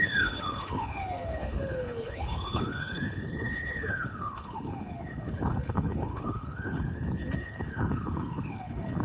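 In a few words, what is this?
siren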